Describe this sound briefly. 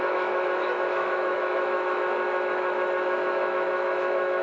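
O-scale model freight train rolling past, a steady mix of several held tones over an even rushing noise.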